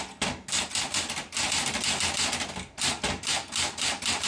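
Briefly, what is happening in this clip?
Robotron Cella manual portable typewriter being typed on: runs of rapid key clacks as the typebars strike the platen, broken by a few short pauses.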